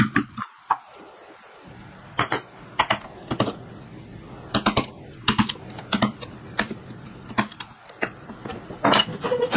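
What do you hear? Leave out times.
Wood chisel being struck as it chops out a half-lap slot in a red oak board.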